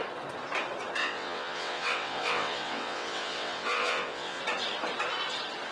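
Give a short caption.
Scattered light clicks and taps at uneven intervals, about fifteen in all.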